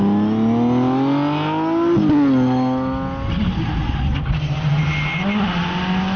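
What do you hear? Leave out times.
Rally cars passing one after another at full throttle, among them a Renault Clio, an older BMW 3 Series and a Škoda Fabia, their engines rising in pitch through each gear with breaks at the gear changes. Tyres skid on the loose surface as they go by.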